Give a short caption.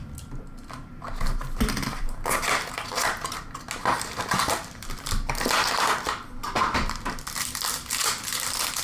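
Trading card pack wrappers being torn open and crinkled by hand, in irregular crackly bursts.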